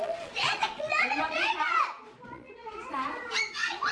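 Young children's voices, high-pitched excited chatter and calls with no clear words, easing off briefly past the middle and picking up again near the end.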